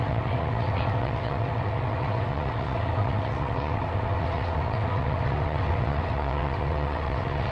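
Steady running noise of a Corail passenger coach travelling at speed, heard from inside: wheels rolling on the rails with a low, even hum.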